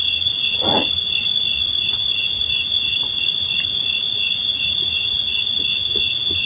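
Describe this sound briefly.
Crickets trilling in the background.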